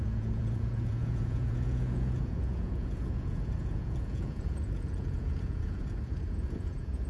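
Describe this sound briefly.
Cabin sound of a 1989 Volvo 240 GL driving on an unpaved road.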